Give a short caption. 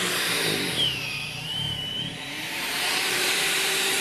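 Small snow thrower's motor running under load.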